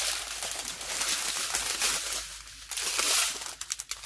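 Small plastic bags of diamond-painting drills crinkling as they are handled, with a few sharp clicks near the end.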